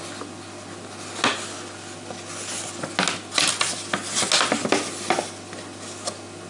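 Paper instruction sheet rustling and crinkling as it is handled and turned over: one sharp crackle about one and a half seconds in, then a flurry of crinkles from about two and a half to five and a half seconds in.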